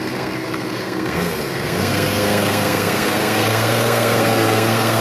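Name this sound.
engine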